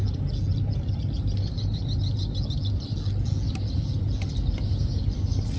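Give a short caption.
Small birds chirping in quick series over a steady low rumble.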